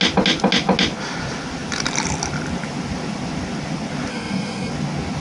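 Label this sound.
controller beep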